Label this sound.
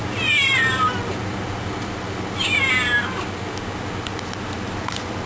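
cat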